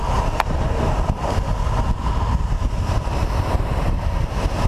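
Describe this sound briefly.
Wind buffeting a board-mounted action camera's microphone at downhill speed, over the rumble of urethane longboard wheels rolling on asphalt. The noise swells and eases with speed.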